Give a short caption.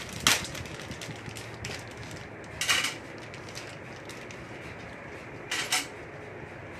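Food-handling clatter: scattered sharp clicks and taps from a knife, butter paper and a plastic bread bag, with brief crinkling rustles of the bag, over a steady low hiss.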